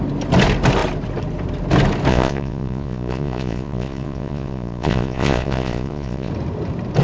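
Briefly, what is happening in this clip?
Cabin sound of a VAZ-21093 with its carbureted four-cylinder running on the last drops of fuel: a steady low drone broken by several sudden knocks as the car jerks. The engine is starving of fuel and about to stall.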